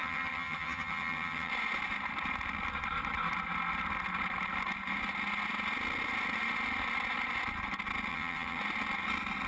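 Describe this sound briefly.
Open-wheel race car's engine running while the car stands still, a steady note whose pitch wanders slightly up and down.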